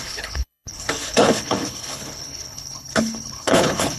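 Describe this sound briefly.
Repeated sharp strikes of a hand tool on wood.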